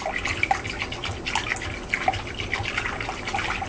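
A wire whisk stirring yeast into lukewarm sugar water in a glass bowl: steady sloshing of the liquid with many small irregular ticks of the whisk. This is the yeast being dissolved to activate it.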